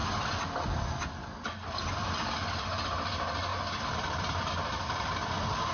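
A carbureted V8 in a pickup that has sat for years is cranked over on the starter with starting fluid sprayed into the carburetor, over the hiss of the aerosol. It does not catch, which the crew puts down to no fuel getting to the engine. There is a short break in the cranking about one and a half seconds in, ending in a sharp click.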